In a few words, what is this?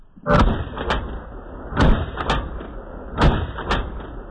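shotgun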